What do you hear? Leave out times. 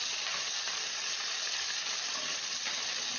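Hot oil sizzling steadily in a nonstick pan as a tempering of urad dal, mustard seeds, dried red chillies and curry leaves fries, with a spoon stirring and scraping through it and small pops and clicks.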